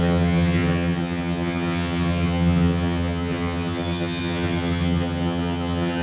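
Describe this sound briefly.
Diesel engine of a heavily loaded river barge running, a steady low drone whose pitch wavers slightly up and down.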